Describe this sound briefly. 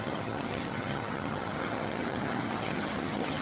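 Norfolk Southern double-stack intermodal train's container cars rolling past on steel rails: a steady, loud rumble of wheels on track.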